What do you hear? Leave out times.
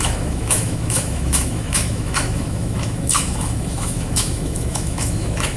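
A person eating spicy chicken feet with rice by hand, chewing and smacking.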